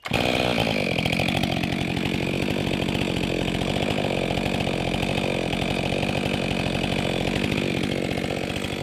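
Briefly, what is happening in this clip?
Stihl MS 462 C-M two-stroke chainsaw running at steady high revs, cutting dead red gum.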